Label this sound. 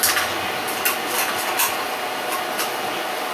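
cat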